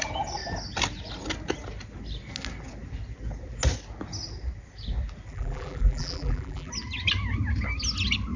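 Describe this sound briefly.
Birds chirping and calling.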